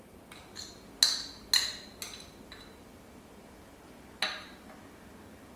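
Steel spoon clinking against a small steel bowl as raisins are scraped out into a glass mixing bowl. A quick run of about six sharp, ringing clinks comes in the first three seconds, two of them loudest, and one more clink comes about four and a half seconds in.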